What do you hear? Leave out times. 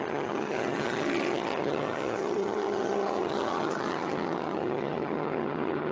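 Several race trucks' engines running at speed on a short oval, their engine notes rising and falling as the trucks go by.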